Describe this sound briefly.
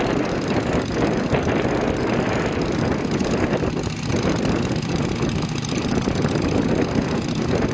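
Engine of a home-built Fokker Eindecker replica idling steadily on the ground, propeller turning, with a sound likened to a Harley's.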